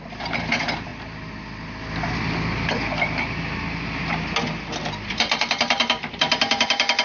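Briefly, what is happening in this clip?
Excavator-mounted hydraulic breaker hammering a large reinforced concrete block.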